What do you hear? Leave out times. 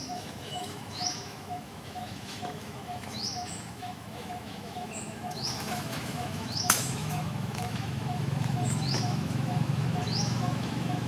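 Birds calling outdoors.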